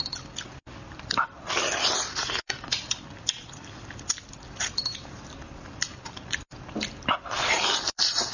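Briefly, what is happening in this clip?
Close-miked mouth sounds of a man eating red-braised crucian carp.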